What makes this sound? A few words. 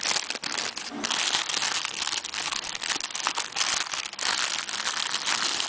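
plastic bag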